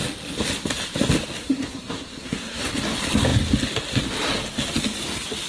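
Plastic wrap and bubble wrap crinkling and cardboard box flaps rustling, with irregular light knocks, as a boxed EV charging station and its cable are handled during unboxing.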